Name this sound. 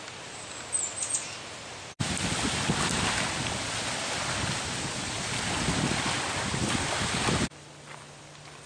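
bird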